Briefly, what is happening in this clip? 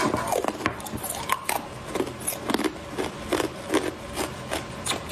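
Hard clear ice cubes being bitten and chewed.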